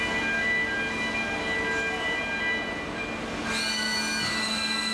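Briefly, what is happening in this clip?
Automated pallet-handling machinery of a precast concrete production line running with a steady hum.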